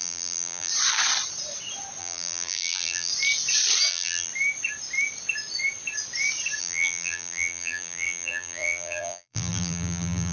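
Insects giving a steady, high drone, with a run of short repeated bird chirps in the middle. The sound drops out briefly about nine seconds in, and a low rumble then rises in level.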